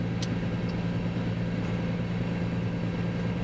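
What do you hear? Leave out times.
Single-engine light aircraft's piston engine and propeller heard from inside the cockpit, throttled back and running at low power while the plane rolls on the ground.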